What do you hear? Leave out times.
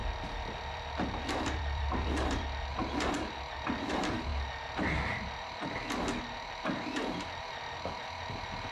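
Henderson four-cylinder motorcycle engine being turned over by hand through the rear wheel in fourth gear, unfired, to work primed oil through the main bearings before its first start.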